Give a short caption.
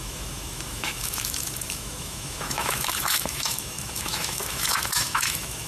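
Softened butter mixed with chopped parsley, lemon juice and olive oil being squeezed and kneaded by hand in a bowl: irregular wet squishes and small clicks, some spells quieter than others.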